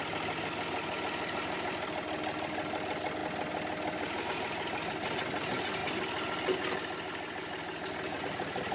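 Farm tractor engine running steadily while its front-end loader bucket is raised and curled back after dumping dirt. A single sharp clunk comes about two-thirds of the way through.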